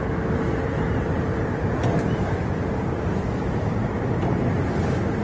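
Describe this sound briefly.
Steady rumble of a passenger ferry under way.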